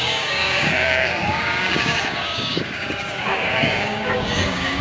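A large flock of domestic sheep bleating, many calls overlapping at once.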